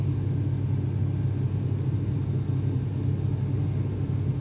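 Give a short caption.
Turboprop airliner's engine and propeller droning steadily, heard from inside the cabin.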